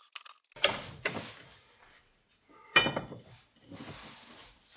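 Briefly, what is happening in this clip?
Angle grinder cutting through flat steel bar.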